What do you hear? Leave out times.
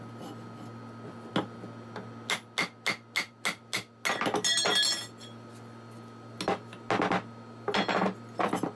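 Rusty steel tube pieces of an old rocking-horse frame clanking and clinking against each other as they are handled and pulled apart, in scattered runs of sharp metallic knocks with a light ring. A steady low hum underneath.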